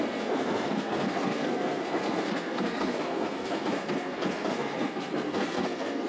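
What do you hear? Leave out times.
Class 50 diesel locomotive 50049 passing close by with its English Electric V16 engine running.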